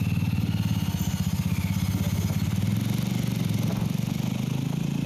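A motor vehicle engine running steadily close by, with a fast, even pulse, under road noise while moving.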